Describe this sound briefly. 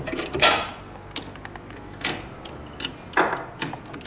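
Hand socket ratchet clicking in uneven runs of quick clicks, with odd louder knocks, as the 14 mm strut-to-fork clamp bolt is worked.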